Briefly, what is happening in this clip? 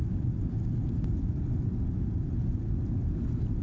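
Steady low rumble inside an airliner cabin as the jet rolls along the runway: engine noise and the wheels on the pavement, heard through the fuselage.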